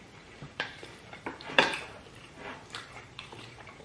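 Small wooden spoons scraping and knocking against plates of rice and stew: a run of sharp clicks, the loudest about two seconds in.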